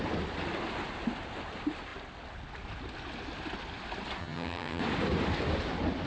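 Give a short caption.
Sea waves washing in over shoreline rocks.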